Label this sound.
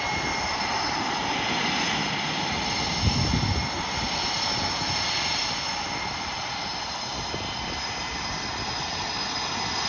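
jet engine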